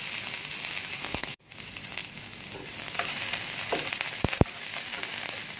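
Chopped onions sizzling in hot mustard oil in a nonstick frying pan as they are stirred with a wooden spatula, with a few light knocks of the spatula near the middle. The sizzle breaks off for a moment about one and a half seconds in.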